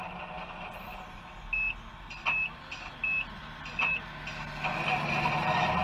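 Reversing beeper of a radio-controlled scale model truck: four short beeps at one pitch, about three-quarters of a second apart. Near the end comes a louder running noise as a model truck drives close past.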